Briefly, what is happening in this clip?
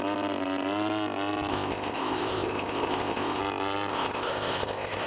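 The 50cc DA-50 two-stroke gasoline engine of a radio-controlled Extra 300L aerobatic plane runs in flight, its pitch rising and falling as the plane manoeuvres.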